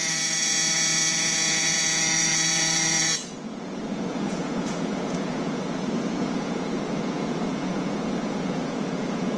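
TIG welding arc on diamond plate, a steady electric buzz that cuts off suddenly about three seconds in as the weld is finished. A steady low rushing noise remains after it, with a few faint ticks just after the cut-off.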